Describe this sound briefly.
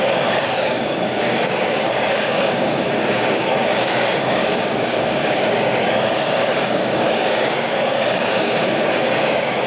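Handheld gas torch burning turned up high, a steady rushing hiss as it heats aluminum square tubing to brazing temperature.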